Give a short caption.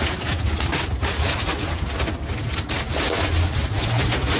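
A plastic mailer bag and bubble wrap rustle and crinkle in waves as they are handled and unwrapped.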